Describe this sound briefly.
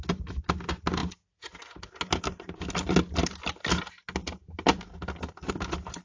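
Small hard plastic parts of an electric shower unit being handled and unclipped, a run of irregular clicks, knocks and rattles as the switch assembly is worked free of the casing.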